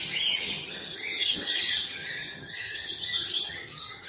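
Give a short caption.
Lovebirds chirping and screeching in high, rapid runs with hardly a pause.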